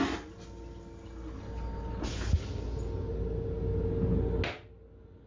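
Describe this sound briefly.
Flush cycle of an LIRR M7 railcar's stainless-steel toilet: several loud hissing rushes of rinse water and suction.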